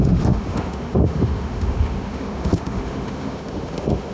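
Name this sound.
bicycle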